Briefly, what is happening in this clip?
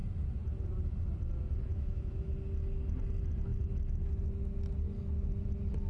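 Cabin noise of a vehicle moving at highway speed.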